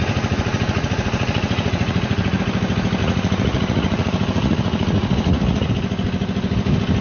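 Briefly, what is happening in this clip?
Engine of a motorized wooden country boat running steadily under way, with water rushing past the hull.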